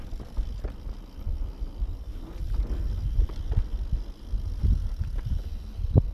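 Mountain bike riding fast over a rocky dirt singletrack: a steady low rumble of wind and tyres on dirt, with the bike clattering and knocking over rocks, a sharper knock about five and a half seconds in.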